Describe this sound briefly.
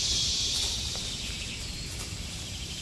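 Outdoor nature ambience.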